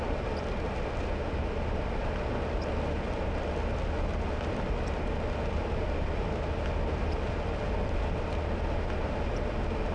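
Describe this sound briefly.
Hummer H3 driving at steady speed on a wet paved road: an even, unbroken drone of engine and tyre noise, strongest in a deep low rumble, with a few faint scattered ticks.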